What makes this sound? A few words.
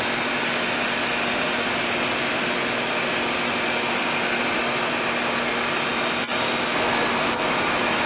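subway train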